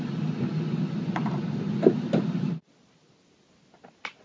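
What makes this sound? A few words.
cat playing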